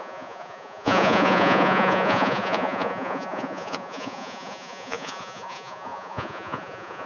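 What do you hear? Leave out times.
Aerial firework shells bursting.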